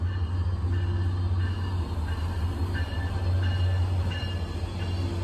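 Caltrain MPI MP36PH-3C diesel locomotive 924 passing close by with its bilevel coaches: a loud, steady low engine hum under the rumble of the train, with short high-pitched tones recurring throughout.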